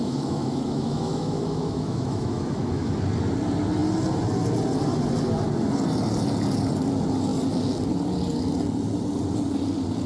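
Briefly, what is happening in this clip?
A field of modified race cars running together around an oval track: a loud, steady engine drone whose pitch rises and falls slowly as the pack circulates.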